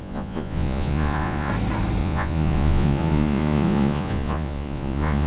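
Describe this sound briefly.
A truck driving along a road: steady engine hum and road noise.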